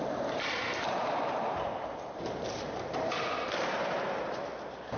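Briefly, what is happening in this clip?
Skateboard wheels rolling on a concrete floor, with repeated thuds as the board is popped and the board and feet land, in a large concrete hall.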